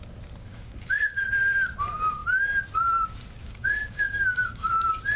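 A person whistling a tune: a string of short, clear held notes that step up and down in pitch, starting about half a second in, over a low background hum.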